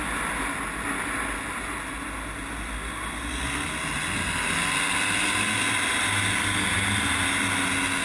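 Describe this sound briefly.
Paramotor engine and propeller running in flight.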